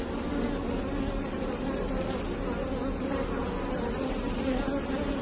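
Honeybees of a nucleus colony buzzing around a comb frame lifted out of the hive, a faint, even hum.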